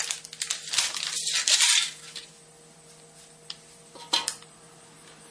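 Thin plastic bag crinkling and rustling for about two seconds, then a single sharp tap just before four and a half seconds in, over a faint steady hum.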